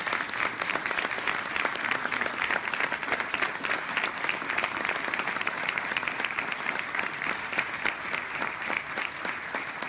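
Audience applauding: dense, steady clapping that starts suddenly and tapers off near the end.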